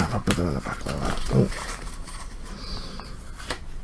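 A man's low, murmured voice with faint clicks and rustles of playing cards being handled.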